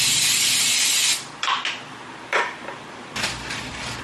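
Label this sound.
cooking spray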